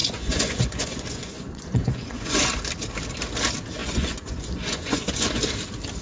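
Close-up eating sounds: chewing, with the irregular scrape and tap of a plastic utensil in a cardboard takeout box and rustling packaging.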